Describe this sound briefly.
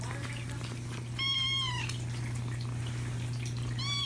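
Kittens purring steadily.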